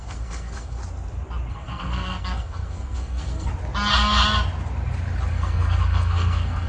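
Poultry calling: two short honk-like calls, a faint one about one and a half seconds in and a louder one about three and a half seconds in, over a steady low rumble.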